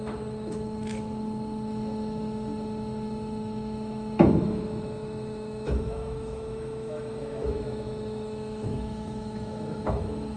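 KASTO KASTOVERTO A 2 automatic metal band saw running with a steady electric hum. About four seconds in there is one loud clunk, then several lighter knocks over the next few seconds as its gripper arm moves and clamps.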